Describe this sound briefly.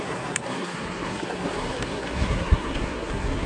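Small mountain creek flowing steadily.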